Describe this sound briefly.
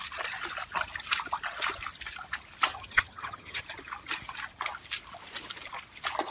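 Bare feet wading through shallow muddy water.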